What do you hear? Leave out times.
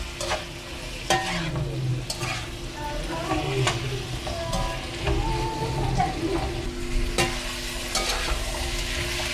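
Diced potatoes and carrots sizzling as they fry in butter and oil, with a utensil stirring them and clicking against the pan again and again.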